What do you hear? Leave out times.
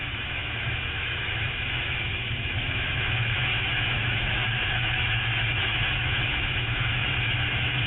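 Motorcycle riding at speed, heard from on board.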